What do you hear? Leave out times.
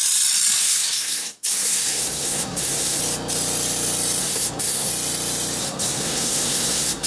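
Air-fed Raptor bed liner spray gun spraying the coating.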